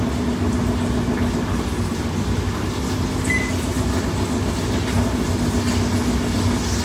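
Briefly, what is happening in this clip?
Steady low hum of a fan motor running.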